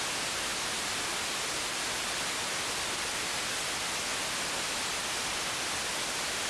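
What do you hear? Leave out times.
Loud, steady static hiss, even from low to high pitches and unchanging throughout, with no other sound in it.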